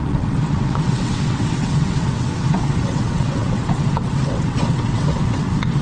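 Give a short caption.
Curry masala frying in hot oil in a pot, a steady sizzle over a continuous low rumble, with a few small clicks.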